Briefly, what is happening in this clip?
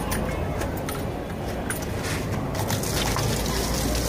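Water poured from a small container onto a potted plant, a faint trickle and splash into the soil, with a few light clicks and knocks.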